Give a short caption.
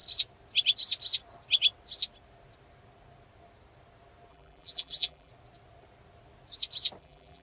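Blyth's reed warbler singing: short, sharp high-pitched notes delivered in separate clusters with pauses between them, ending in a faster, buzzier run of repeated notes.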